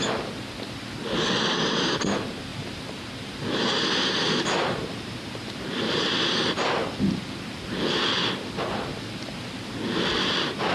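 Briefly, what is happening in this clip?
A sleeping dog breathing slowly and noisily through its nose, recorded close up.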